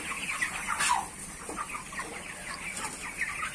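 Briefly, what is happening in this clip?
A large flock of 29-day-old broiler chickens in a shed, many birds calling at once in a dense, unbroken chatter of short clucks and peeps.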